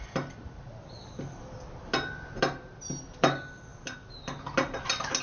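A metal spoon clinking against the inside of a small cup while detergent is stirred into warm water to dissolve it. The clinks come singly and a second or so apart at first, then quicker and closer together near the end.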